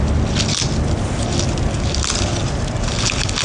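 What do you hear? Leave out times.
Crumpled paper being handled and unfolded by hand.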